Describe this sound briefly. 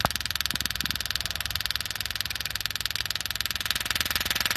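Tabletop Tesla coil firing its sparks at a plastic toy car.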